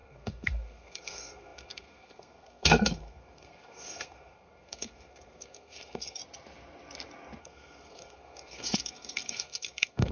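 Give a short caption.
Irregular light clicks, jingly clinks and short rustles of small objects being handled, scattered through with brief pauses between them.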